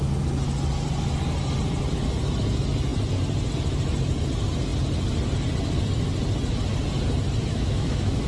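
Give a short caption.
Light helicopter in flight heard from inside the cabin: engine and rotor making a loud, steady low drone that holds level throughout.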